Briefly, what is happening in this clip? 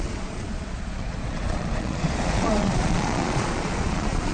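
Wind buffeting the microphone over the hiss of waves breaking on a shingle beach.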